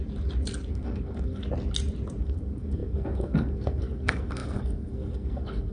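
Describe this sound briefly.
Close-miked eating sounds: soft chewing with small mouth clicks.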